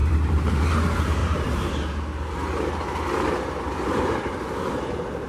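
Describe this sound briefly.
A passing train.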